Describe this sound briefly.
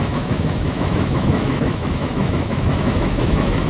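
Durango & Silverton K-28 narrow-gauge steam locomotive No. 473 under way, its exhaust chuffing steadily from the stack over the rumble and clatter of its running gear and wheels on the rail, heard from the cab.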